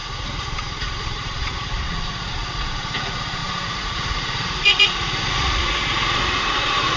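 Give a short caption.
Motorcycle engine running while riding over a rough dirt road, with wind gusting on the microphone.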